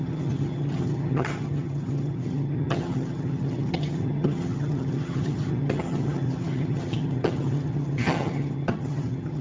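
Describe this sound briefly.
Hands kneading soft siopao dough in a plastic basin.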